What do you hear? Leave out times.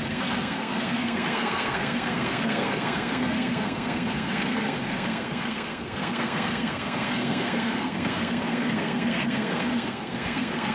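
Passenger coaches of an express train rushing past at close range over a river bridge, wheels clattering rapidly over the rail joints above a steady low hum.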